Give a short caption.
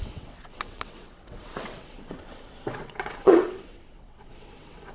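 Angle grinder cutting a small piece of scrap steel held in locking pliers.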